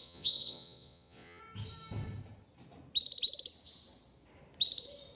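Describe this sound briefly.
Domestic canary singing.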